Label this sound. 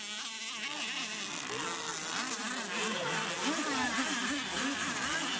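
RC boat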